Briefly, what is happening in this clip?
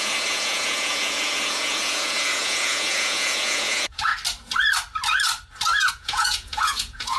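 Water from a kitchen sink's pull-out sprayer running as a cat is bathed.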